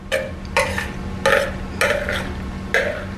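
A metal spoon stirring cooked elbow macaroni in a glass bowl, scraping and clinking against the glass about five times, mixing butter through the hot noodles.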